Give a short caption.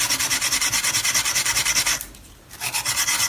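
Metal wire brush scrubbed hard back and forth over a rusty knife blade to strip heavy rust, a dense rasping scrape.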